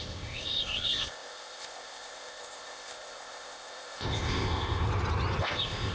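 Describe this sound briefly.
Outdoor riverside ambience: small birds chirping and singing throughout over a steady low rumble.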